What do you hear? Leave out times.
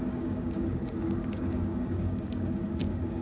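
BNSF intermodal freight train rolling past.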